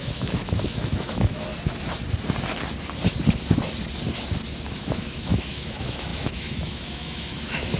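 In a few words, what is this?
chalkboard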